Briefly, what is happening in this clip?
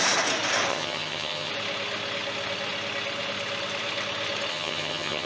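Paccar PX-6 inline-six diesel of a 2012 Peterbilt ramp truck idling steadily.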